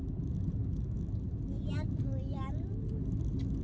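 Steady low rumble of a car's road and engine noise heard from inside the cabin. A high voice calls out briefly twice, about halfway through.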